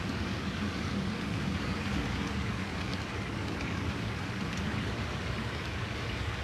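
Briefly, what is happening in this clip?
Model freight train rolling past, its metal wheels on the track making a steady, even hiss.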